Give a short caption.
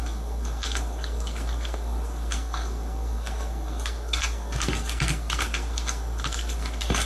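Keystrokes on a computer keyboard: slow, irregular clicks as a short command is typed, over a steady low hum.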